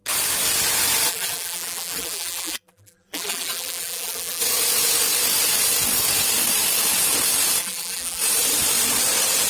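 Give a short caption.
Angle grinder with a cutting disc cutting into sheet metal: a loud hissing grind over a steady motor whine that sags again and again as the disc is pressed into the metal.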